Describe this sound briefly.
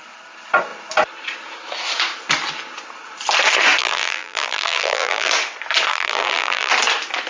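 Kitchen cooking sounds as kimbap fillings are made: a utensil knocks against a pan in separate, irregular taps.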